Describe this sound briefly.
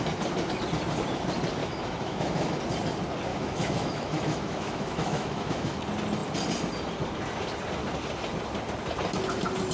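London Underground Piccadilly line 1973 Tube Stock train running in along the platform. Its motor whine slides down in pitch as it slows, over a rattle of wheels clicking across rail joints.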